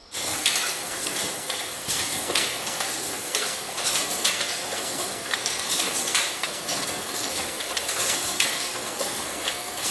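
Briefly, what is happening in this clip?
Packing-line machinery.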